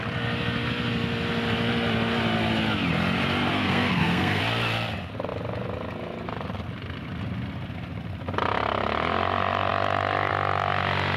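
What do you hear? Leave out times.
ATV (quad bike) engines revving up and easing off under load on loose sand slopes, the pitch rising and falling, with the sound changing abruptly a few times.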